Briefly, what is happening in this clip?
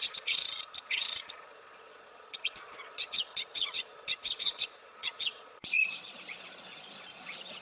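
Small birds chirping in quick bouts of short, high notes.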